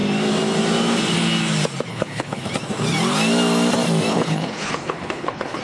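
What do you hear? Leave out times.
Subaru Impreza's flat-four boxer engine driven hard, its pitch climbing under acceleration and dropping off on each lift or gear change, over and over as the car is thrown through a twisty course.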